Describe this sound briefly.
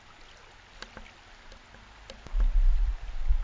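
Creek water heard through a submerged camera.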